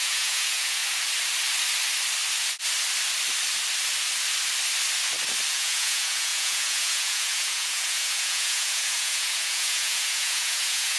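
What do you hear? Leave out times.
Waterfall.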